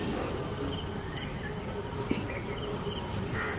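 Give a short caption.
Crows cawing now and then, in short pairs of calls, over a steady outdoor background with a faint low hum.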